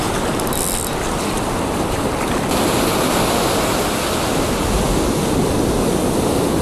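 Surf washing up the beach, with a spinning reel (a Daiwa BG3000) being cranked and ticking over it.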